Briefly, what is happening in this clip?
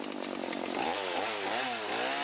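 Stihl MS 180 C two-stroke chainsaw cutting through a seasoned post oak log.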